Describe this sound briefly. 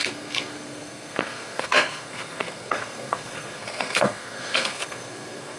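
A metal spoon and a plastic scoop clicking and scraping against a plastic mixing bowl as cookie dough is scooped out.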